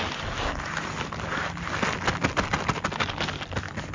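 A sack rustling and crackling as it is rubbed over a young mare's body to accustom her to it, a steady scratchy noise full of small crackles that grow denser toward the end.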